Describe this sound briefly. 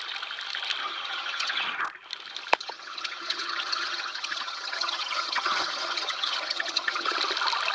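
Seawater washing and gurgling around an underwater camera moving through shallow water over a coral reef: a steady hiss flecked with fine crackling. It cuts out briefly a few times.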